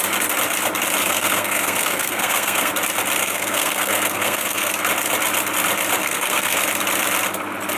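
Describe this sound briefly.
Friden Flexowriter mechanism chattering rapidly in bursts, stopping and restarting several times.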